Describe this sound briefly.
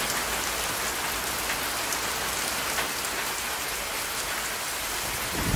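Steady rain with water streaming off a roof edge.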